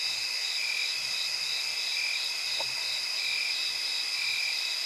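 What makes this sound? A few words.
insects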